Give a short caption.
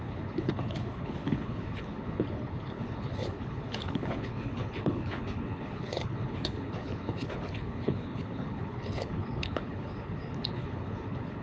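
Close-up eating: chewing, with scattered clicks of a plastic spoon against a plastic food container.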